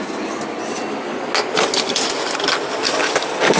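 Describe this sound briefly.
Plastic floor-fan grille and housing pieces handled and wiped with a damp cloth: cloth rubbing on plastic, with scattered knocks and clicks of the plastic parts.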